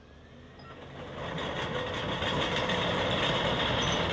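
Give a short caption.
Caterpillar D6R crawler bulldozer on the move, its diesel engine running under the clatter and high squeal of its steel tracks.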